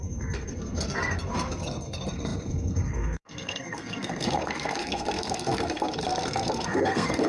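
Starch water drained from a pot of cooked foxtail millet, pouring in a thin stream and dripping into a steel bowl that already holds liquid. There is a brief break about three and a half seconds in.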